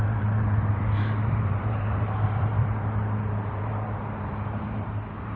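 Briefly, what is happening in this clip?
A steady low motor hum over a constant rushing outdoor noise.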